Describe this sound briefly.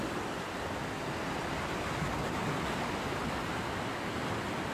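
Sea surf: a steady rush of waves that slowly swells and eases.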